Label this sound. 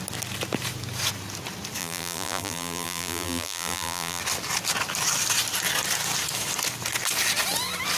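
cat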